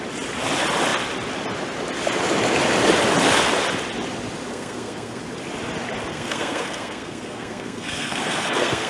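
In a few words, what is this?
waves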